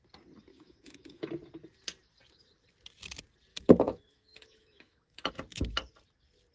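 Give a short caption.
Fresh broccoli heads being broken into florets by hand: irregular snaps and crunches of the stems, with soft rustling between them.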